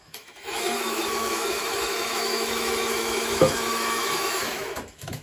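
Small electric hoist motor running for about four seconds as it lifts a strapped bundle of wood slabs, a steady hum, with one sharp knock about three and a half seconds in.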